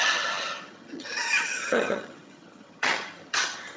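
Breathy laughter fading out, then three hand claps about half a second apart near the end.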